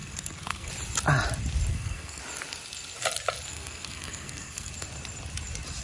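Wood campfire crackling and hissing, with clicks and scrapes of sticks moving cooked whole fish in the embers.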